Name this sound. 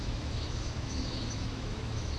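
bee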